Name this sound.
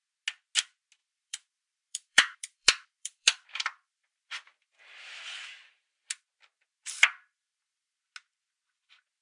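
magnetic balls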